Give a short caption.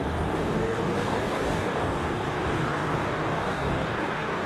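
Steady road traffic noise from cars on a wide city street.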